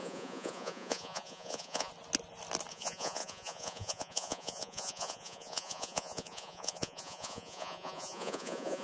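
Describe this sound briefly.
Small hobby knife carving a poplar wood blank: a faint, irregular run of quick scrapes and clicks as the blade shaves the wood.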